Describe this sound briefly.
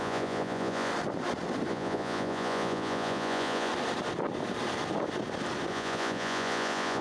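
Steady wind blowing across the microphone, a rushing noise with a few brief dips, high on an offshore crane.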